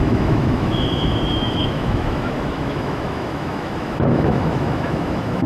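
Distant fireworks shells bursting: a sharp boom about three and a half seconds in, the loudest sound, and a smaller one over a second later, over a steady low rumble. A brief high whistle sounds about half a second in.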